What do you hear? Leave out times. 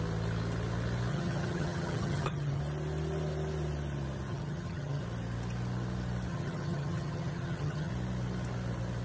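Rayco RG100X stump grinder running hard while grinding an oak stump, its engine pitch sagging and recovering as the cutter wheel takes load.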